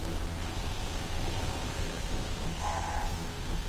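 Wind buffeting the camera microphone: a loud, steady rush of noise with a deep rumble beneath it.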